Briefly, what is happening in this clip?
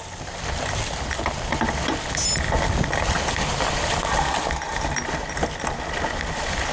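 Fat-tyre mountain bike rolling along a trail covered in dry leaves, its knobby tyres crunching through the leaves over a low rumble, with scattered sharp clicks and rattles.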